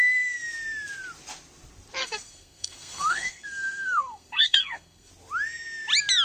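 Indian ringneck parrot whistling: a run of whistled notes that rise and fall in pitch, with a few quick up-and-down sweeps in the middle and a long whistle near the end.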